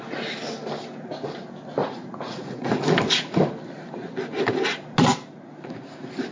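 Small kitchen knife slicing through strawberries on a tabletop: a series of soft scrapes and taps from the blade, with one sharp knock about three-quarters of the way through.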